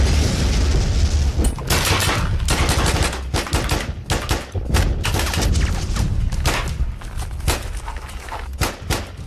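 A loud blast that rumbles on for a couple of seconds, then a long run of gunshots, sharp bangs coming several a second at irregular intervals.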